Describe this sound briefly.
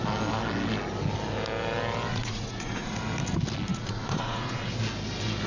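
Protos radio-controlled helicopter flying 3D aerobatics, its rotor and motor whine rising and falling in pitch with each manoeuvre.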